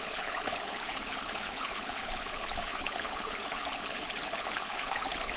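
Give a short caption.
A small stream flowing, its water running over and splashing between rocks in a steady, even rush that never breaks off or changes.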